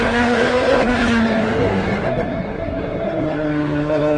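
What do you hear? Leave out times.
Ferrari GT race car's engine heard from inside the cockpit, running at high revs.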